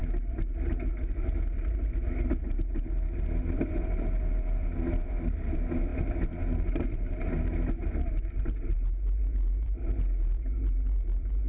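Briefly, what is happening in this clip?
Polaris RZR side-by-side's engine running under way, its pitch rising and falling again and again as the throttle is worked over rough dirt trail, over a heavy steady low rumble.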